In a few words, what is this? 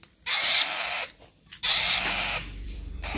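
parrot chick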